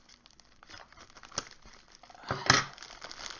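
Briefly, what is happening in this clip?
Scissors snipping into a postal mailer envelope, and the envelope crinkling and tearing as it is cut and pulled open.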